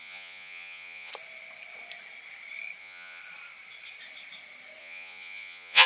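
A single sharp air-rifle shot about five and a half seconds in, followed by a smaller crack a moment later; the shot went low on the duck. Steady insect chirring runs underneath.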